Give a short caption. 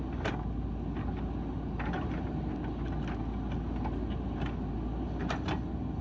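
JCB 3DX backhoe loader's diesel engine running steadily as the backhoe bucket digs and drags roots and brush, with scattered sharp cracks and knocks throughout.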